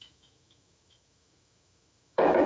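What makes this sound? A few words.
liquid pouring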